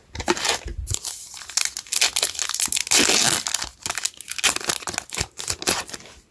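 Foil wrapper of a Topps Heritage baseball card pack being torn open and crinkled: an irregular run of rips and rustles that starts about half a second in, is thickest in the middle and thins out near the end.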